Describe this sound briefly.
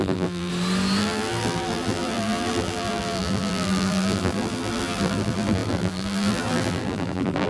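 Kawasaki ZX-6R 636 inline-four sport bike engine held at a steady high rev through a long wheelie, its pitch stepping slightly up and down a couple of times.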